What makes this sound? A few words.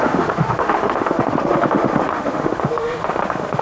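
gunfire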